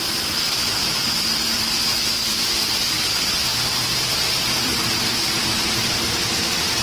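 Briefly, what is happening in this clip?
Particle board sanding production line running: a loud, steady, high hiss of machinery with a faint motor hum underneath.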